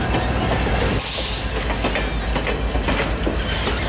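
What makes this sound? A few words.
train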